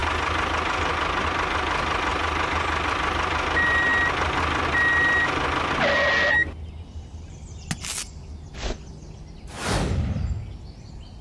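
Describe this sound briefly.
Tractor engine sound running steadily.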